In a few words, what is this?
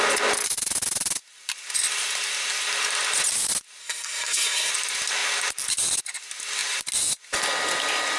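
drill press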